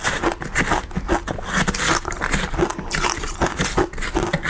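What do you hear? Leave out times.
Crunching and chewing of frozen matcha and milk-powder shaved ice, with a metal spoon digging and stirring through the ice, giving a steady stream of sharp crackles.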